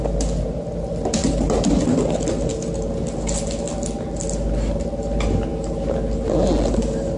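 Pocket beagle puppy and kitten scampering and play-wrestling on a hardwood floor: claws clicking and paws pattering, with a louder scuffle about two seconds in and a shorter one near the end.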